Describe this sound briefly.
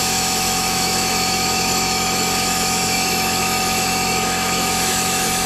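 Plasma cutter cutting through the steel shell of a fridge compressor: a steady hiss and buzz with steady humming tones beneath.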